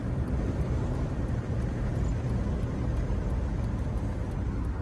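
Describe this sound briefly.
Steady low rumble of a vehicle driving, road and engine noise with no sharp events.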